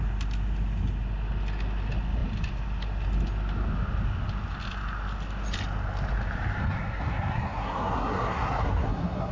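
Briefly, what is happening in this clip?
Mini excavator's diesel engine running steadily as it hauls a steel pulling cable through the trench.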